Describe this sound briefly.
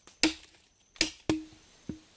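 A machete chopping a standing bamboo stalk.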